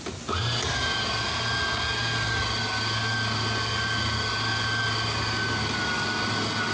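BMW E30 power antenna motor running with only the red wire powered, winding its new mast back down. A steady electric whine starts about half a second in and winds down in pitch near the end as the motor stops itself with the mast retracted.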